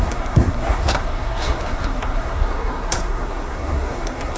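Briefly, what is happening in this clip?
Scattered light clicks and knocks of a small metal solenoid and its bracket being handled and fitted back into a Ricoh copier's paper-path unit.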